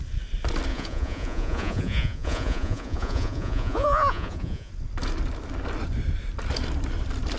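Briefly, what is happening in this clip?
Mountain bike riding over dusty dirt jumps.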